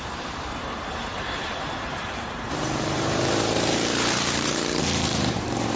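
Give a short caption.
Motorcycle passing along the street.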